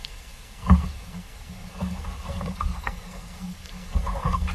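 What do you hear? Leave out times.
Kayak paddle strokes on calm water.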